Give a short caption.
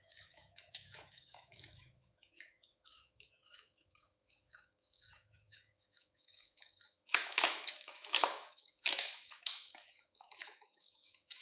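A person eating fried chicken and rice with his fingers.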